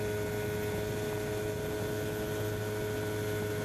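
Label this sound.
outboard motor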